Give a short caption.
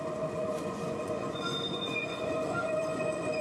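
Vintage electric trams on museum track. An HTM PCC tram approaches and rolls past.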